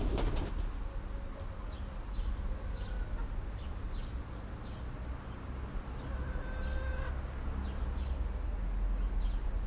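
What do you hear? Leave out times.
Outdoor morning ambience of small birds chirping, short high chirps repeating irregularly throughout, over a steady low rumble of wind on the microphone.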